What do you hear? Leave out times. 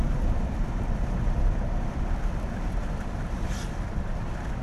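Inside a Mahindra Bolero at highway speed.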